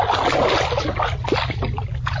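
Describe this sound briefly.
A hooked redfish splashing and thrashing at the surface beside a paddleboard, in a rapid irregular run of splashes.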